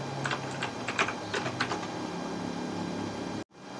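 Typing on a computer keyboard: a quick run of keystrokes in the first two seconds, over a low steady hum.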